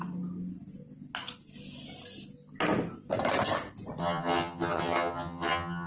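Rummaging through a makeup bag: cosmetic bottles and compacts knock and clatter against each other in a quick run of sharp clicks, after a single click and a short rustle.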